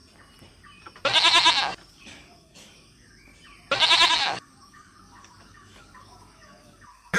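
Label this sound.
farm animals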